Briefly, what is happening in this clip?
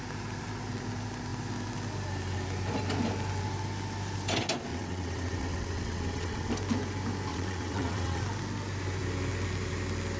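Heavy diesel engines of a crawler excavator and a wheel loader running steadily under load as the excavator digs.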